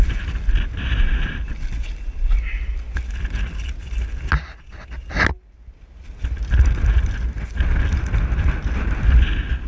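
Wind buffeting an exposed camera microphone, a steady low rumble. About four and a half and five and a half seconds in come two sharp knocks from the camera being handled, followed by a second or so of near quiet before the wind noise returns.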